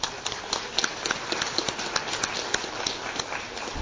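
Audience applause: a dense, uneven patter of hand claps, with a few sharp claps close by standing out. It starts suddenly.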